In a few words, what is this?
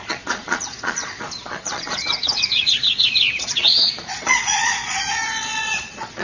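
bird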